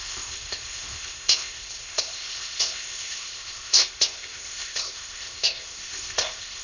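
Onion and garlic sizzling in a wok, with a steady frying hiss, while a spatula scrapes and clinks against the pan about once or twice a second as it stirs.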